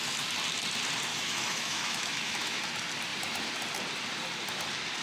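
Model passenger train rolling along the layout's track: a steady hiss of wheels on the rails with faint clicks.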